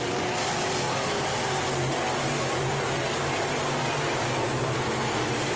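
A field of dirt-track race cars racing together on a short dirt oval: many engines running hard at once in a steady, loud drone.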